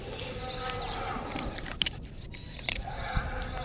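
A puppy crunching dry kibble from a bowl: short crisp crunches in little runs of a few at a time, with pauses between bites.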